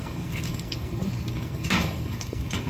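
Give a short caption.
Halved tomatoes and green chiles frying in a pan over a wood fire.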